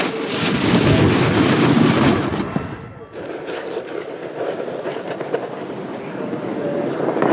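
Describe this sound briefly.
Snowboards carving and scraping over packed snow, a rough hiss with wind on the microphone and scattered shouting voices.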